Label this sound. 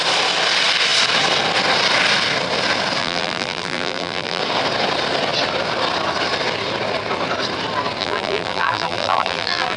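jet aircraft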